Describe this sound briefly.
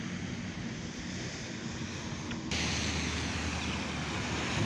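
Motor vehicle engines and road traffic.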